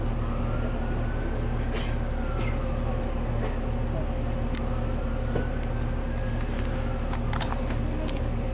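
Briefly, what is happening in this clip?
Inside a 2001 New Flyer D40LF city bus, its diesel engine idling steadily while the bus stands still.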